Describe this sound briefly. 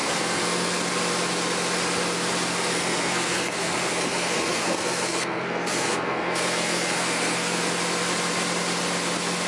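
Ski boat engine running at a steady pitch while towing a water skier, over the constant hiss of spray and the churning wake.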